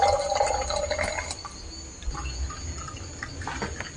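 Liquid poured from a jug into a glass jar, a faint filling trickle that thins out after about a second and a half.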